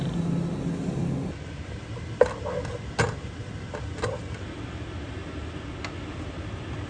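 A steady low hum for about two seconds. Then a wooden spoon stirring in a metal pot, with a few sharp knocks of the spoon against the pot, the first the loudest, over a quiet steady background noise.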